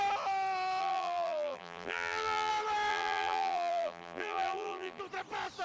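A Portuguese radio football commentator's goal call: two long, high-pitched held shouts of about two seconds each, each dropping in pitch as it ends, then shorter excited shouted words from about four seconds in.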